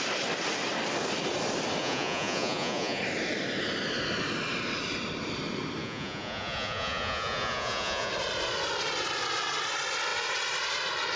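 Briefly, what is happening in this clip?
Yakovlev Yak-130 jet trainer's twin turbofan engines as the jet flies a display pass, a steady jet engine noise.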